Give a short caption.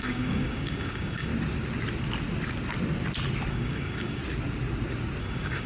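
A person chewing food close to the microphone, with scattered wet mouth clicks and smacks.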